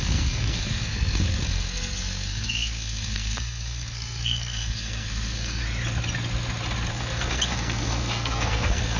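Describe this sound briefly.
Heavy diesel earthmoving machinery running steadily with a low engine drone. Short high squeaks and clicks of metal come and go over it.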